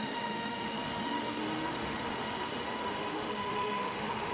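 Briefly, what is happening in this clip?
Northern Class 331 electric multiple unit pulling slowly into the platform, its electric drive giving a steady high whine of several tones over the running noise.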